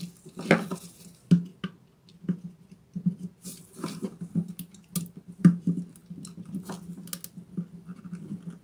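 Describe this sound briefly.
Handling noises from taking apart the switch and wiring of a Bosch GWS 7-125 angle grinder: irregular small clicks, scrapes and rattles of plastic housing and metal switch parts under gloved fingers and a screwdriver.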